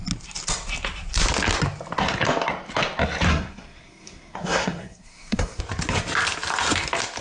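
Foil pouch crinkling and rustling as it is handled and opened by hand, in two stretches with a short pause between, with a couple of sharp knocks near the start.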